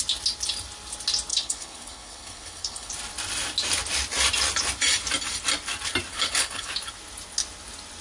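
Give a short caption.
A knife sawing through the crisp fried crust of a vegetable spring roll, the crust crackling, with metal tongs and the knife clicking and scraping on a ceramic plate.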